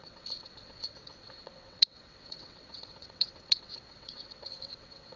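Swiss Army knife blade whittling a small wooden fork: irregular short scrapes and sharp clicks as the blade cuts into the wood, the loudest a little before halfway through.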